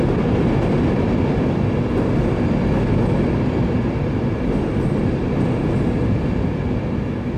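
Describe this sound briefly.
Intercity passenger train running slowly along a station platform road.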